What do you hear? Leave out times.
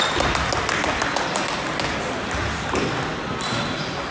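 Table tennis balls clicking off bats and tables in a large hall.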